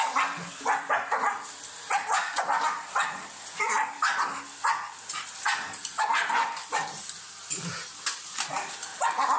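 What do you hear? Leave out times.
Dog barking and yapping repeatedly in quick runs at a running vacuum cleaner, over the vacuum's steady hum.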